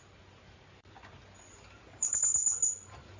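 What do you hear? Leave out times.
Philippine hanging parrot (kulasisi) calling.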